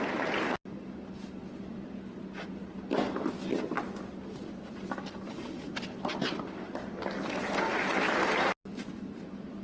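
A few sharp thuds of a tennis ball on a clay court, then crowd applause swelling for a couple of seconds before cutting off suddenly.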